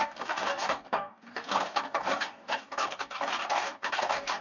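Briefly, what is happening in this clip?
Sheet-metal outer cover of a microwave oven being lowered, slid and pressed back into place over the chassis: a run of irregular metallic rattles, scrapes and clanks.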